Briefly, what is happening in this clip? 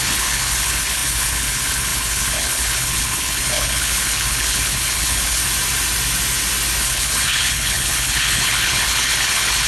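Steady hiss, like rushing air, over a low electrical hum from a gantry machine whose head is fed by a hose. It grows slightly louder later on.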